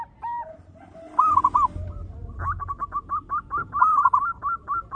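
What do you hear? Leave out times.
Zebra dove singing: runs of rapid, quavering coos, each ending in a louder accented note, repeated with short pauses between. Faint high chirps recur in the background.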